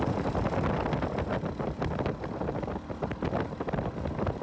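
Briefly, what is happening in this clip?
Motorbike engine running steadily at speed, heard from on the moving bike, with wind rushing over the microphone.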